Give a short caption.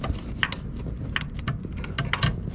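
Hand ratchet clicking in short, irregular strokes as a 5/8 spark plug socket on a 6-inch extension is worked on a tight spark plug down in its well.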